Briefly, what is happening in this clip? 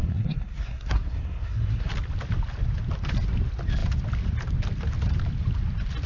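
Wind buffeting a camera microphone on a Viper catamaran sailing under way, a heavy steady rumble, with water splashing and hissing against the hulls in many short spurts.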